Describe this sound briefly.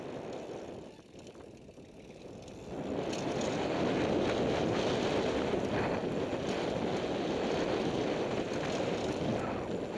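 Wind rushing over an action camera's microphone, mixed with tyre and frame noise from a mountain bike riding fast down a dirt and gravel trail, with a few sharp knocks.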